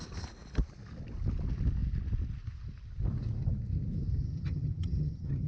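Wind buffeting the microphone: a low rumble that rises and falls in gusts, with one sharp knock about half a second in.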